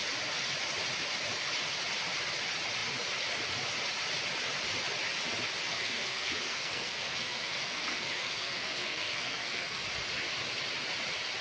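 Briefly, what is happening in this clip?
Small waterfall cascading over rocks into a pond: a steady, unbroken rush of falling water, brightest in its upper hiss.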